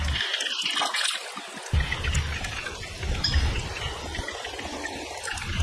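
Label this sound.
water trickle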